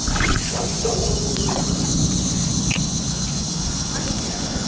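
Steady chorus of insects in summer dusk, a constant high chirring-like haze, with one sharp click about three seconds in.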